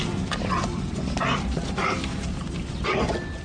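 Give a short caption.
Siberian husky puppies play-fighting with an adult husky, making short yips and growly play noises about half a dozen times.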